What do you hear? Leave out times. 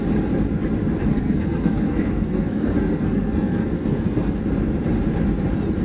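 Steady, loud rumble heard inside the cabin of a Boeing 737-800 rolling out on the runway after touchdown with its spoilers raised: engine noise mixed with the rumble of the wheels and airframe.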